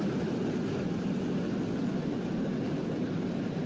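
Steady heavy rumble of a train rolling across a steel truss bridge, with no let-up or change.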